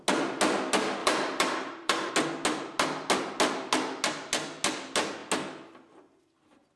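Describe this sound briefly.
Body hammer striking a bent steel sheet-metal panel of an Allis-Chalmers 310 tractor against a dolly held behind it, knocking out dents.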